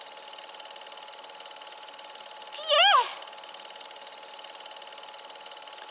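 A steady mechanical whirring hum, with one short vocal exclamation about three seconds in whose pitch rises and then falls.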